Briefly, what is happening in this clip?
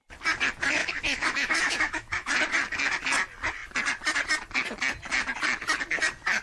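A large flock of wild geese calling all at once.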